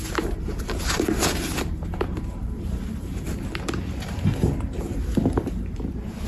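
Soft handling noises as a pair of patent leather Air Jordan 1 High OG sneakers and their laces are moved about and set down on a cloth-covered table. A few light taps and knocks, the sharpest about a second in.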